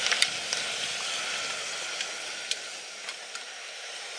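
Steady hiss of a pot of pork miso soup cooking on a camp stove, with light clicks of chopsticks against the aluminium pot as it is stirred, most of them in the first second.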